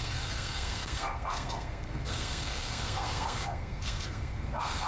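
Aerosol hairspray can sprayed into a potato cannon's combustion chamber in three long hissing squirts with pauses of about a second between them: the propellant fuel being loaded before firing.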